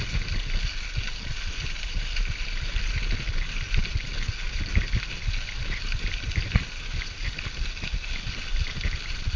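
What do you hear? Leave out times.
Bicycle rolling fast over a dirt and gravel trail, heard through a body-mounted GoPro's housing: a constant low rumble of tyres and wind buffeting.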